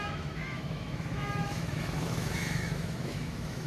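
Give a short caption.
Steady low rumble of street traffic.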